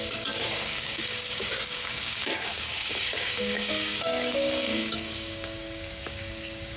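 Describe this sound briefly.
Raw pork ribs with onion and garlic sizzling in a hot steel wok as a metal spatula stirs them, clicking and scraping against the pan.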